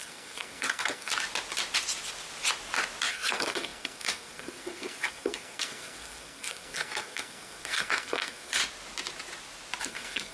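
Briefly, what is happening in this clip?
A tarot deck being shuffled in the hand, with cards drawn off and laid onto a cloth-covered table.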